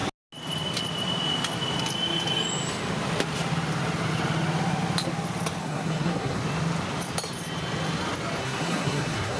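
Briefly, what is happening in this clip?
Steady roadside traffic noise, with people talking in the background and an occasional short horn toot.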